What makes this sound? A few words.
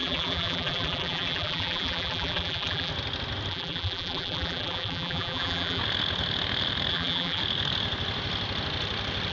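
ATV engine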